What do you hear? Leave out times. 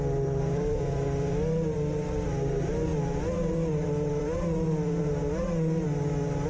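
Onboard sound of a 5-inch FPV racing quadcopter's Armattan 2306 brushless motors and propellers whining.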